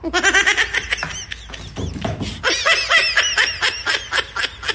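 A person laughing: a quick run of short, high-pitched 'ha' pulses that starts about a quarter second in and keeps going in bursts.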